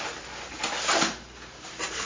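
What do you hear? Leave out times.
Crinkling and crackling of a metallized anti-static bag being handled and opened to take a motherboard out, with rustles from the cardboard box; many irregular sharp crackles and clicks.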